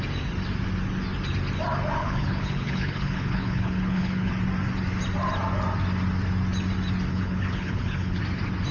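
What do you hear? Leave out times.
About ten short animal calls, spaced irregularly, over a steady low hum.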